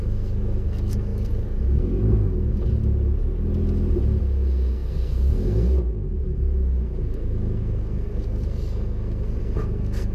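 Rally car engine idling, heard from inside the cabin, with the revs raised and varied for a few seconds from about two seconds in before settling back to a steady idle.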